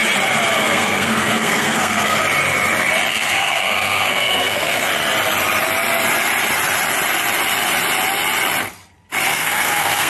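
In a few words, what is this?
power tool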